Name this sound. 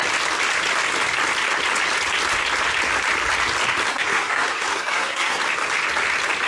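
applause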